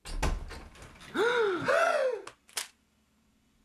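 A sudden loud thump, then a man yelling loudly in two rising-and-falling cries: a jump scare.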